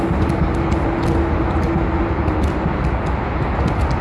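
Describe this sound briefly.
Outdoor ambience of a soccer match: a steady low background rumble, with faint distant shouts from players and scattered sharp clicks.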